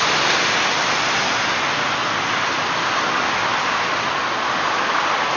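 Steady outdoor background noise: a continuous even wash with no distinct events, the kind of hum a city park beside a road carries.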